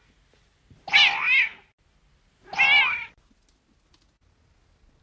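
Cat meowing: the end of one call at the start, then two loud, drawn-out meows about a second and a half apart, the first wavering in pitch.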